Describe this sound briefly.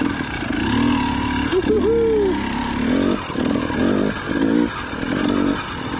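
Dirt bike engine on the trail, the throttle opened and closed over and over in short surges as the bike picks its way along rough singletrack.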